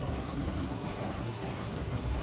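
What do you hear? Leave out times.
Steady churning of a stainless steel calf milk mixing tank, its agitator running as milk replacer powder is poured in, with scattered clicks.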